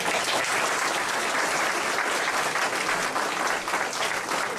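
Audience applauding: many people clapping together.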